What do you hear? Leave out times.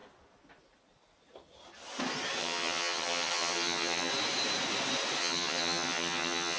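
A few faint light taps.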